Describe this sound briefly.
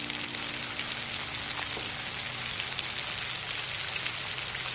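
Chicken, capsicum and carrot sizzling in oil in a wok.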